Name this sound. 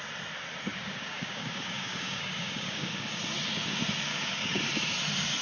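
jet airliner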